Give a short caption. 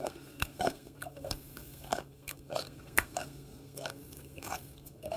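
Close-miked chewing of crunchy raw seafood.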